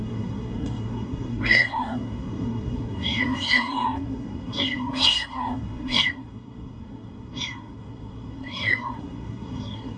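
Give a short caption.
Young kittens meowing.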